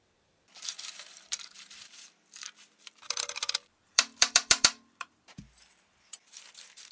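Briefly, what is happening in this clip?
Lumps of forge coal clattering and clinking onto a steel firepan, with a quick run of sharp clicks.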